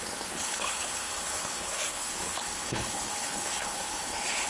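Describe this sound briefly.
Cats pouncing at a moth on a wall: a few scattered light taps of paws on the wall and cushion.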